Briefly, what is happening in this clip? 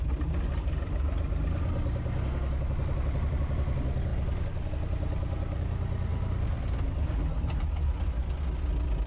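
UTB 445 DT tractor's diesel engine running while the tractor drives, heard from inside the cab.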